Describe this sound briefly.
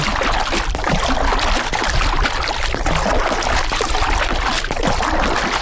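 River water flowing steadily with continual small splashes and gurgles.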